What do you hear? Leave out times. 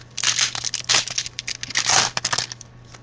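A hockey card pack's wrapper being torn open and crinkled by hand.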